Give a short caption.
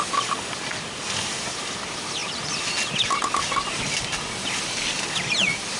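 Insects buzzing over a steady hiss of open-air ambience, with scattered soft clicks and short, high, falling chirps.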